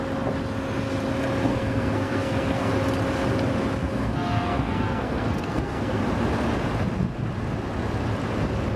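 Wind buffeting the microphone over a steady low machinery hum on a dockside. About four seconds in, a short pitched tone sounds briefly, and the hum fades soon after.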